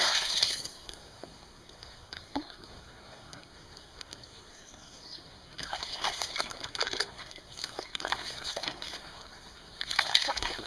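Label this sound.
fish splashing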